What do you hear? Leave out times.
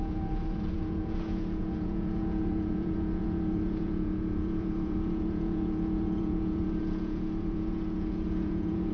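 Boeing 777-200ER's engines at takeoff thrust, heard inside the cabin: a loud, steady rumble with a steady hum over it, through the takeoff roll, liftoff and first climb.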